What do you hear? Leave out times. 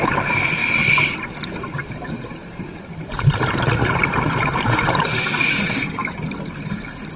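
Scuba regulator breathing heard underwater.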